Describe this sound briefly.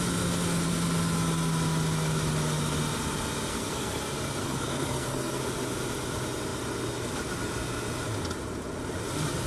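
Yamaha FZ6R's 600 cc inline-four engine running at road speed, heard from a mic behind the fairing; its revs drop and climb again several times, with a steady rush of wind noise.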